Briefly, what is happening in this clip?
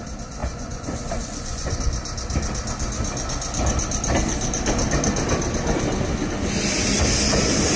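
Red Meitetsu electric train running past through the level crossing, its wheels clacking in quick succession over the rail joints, while the crossing's warning signal rings steadily.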